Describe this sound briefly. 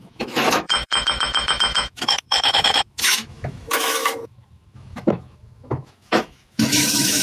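Collapsible plastic storage boxes and cabinet panels being snapped open and handled: a busy run of clacks and knocks, thinning to scattered clicks and a few ringing clinks.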